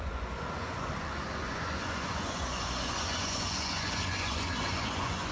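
Street traffic noise: a steady low rumble and hiss of a vehicle going by, swelling about three and a half seconds in.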